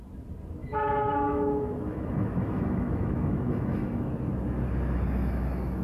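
Diesel locomotive sounding its horn in one short blast about half a second in, then the train running past with the heavy rumble of the engine and wheels on the rails, growing deeper near the end as the commuter cars roll by.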